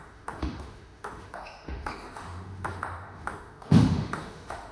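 Table tennis rally: the celluloid ball clicks back and forth off the bats and the table, about two to three sharp clicks a second. A heavier thump comes about four seconds in.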